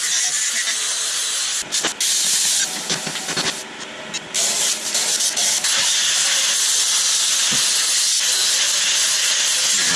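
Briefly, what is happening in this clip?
Angle grinder grinding steel: a loud hissing grind in long runs, broken by short pauses.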